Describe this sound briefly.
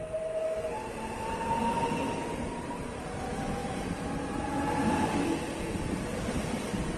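A Koleje Mazowieckie electric multiple unit pulling into a station platform and slowing as it passes, its motors whining in several tones that shift in pitch over the rumble of wheels on rails. It grows louder as the train draws alongside.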